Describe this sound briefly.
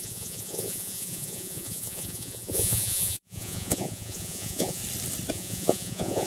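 Garlic cloves sizzling in hot oil in an aluminium kadai, loudest as they hit the oil and slowly dying down.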